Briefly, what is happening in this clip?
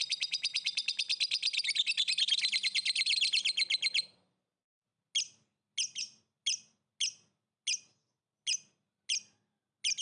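Blue masked lovebird calling.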